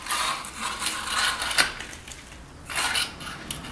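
Scratchy scraping on fresh mortar as lines are scored into it along a straightedge: one long stroke, then a shorter one about three seconds in.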